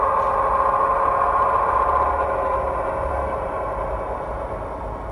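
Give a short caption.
Recorded Class 128 diesel railcar engine sound played through a model locomotive's small sound-decoder speaker, running steadily.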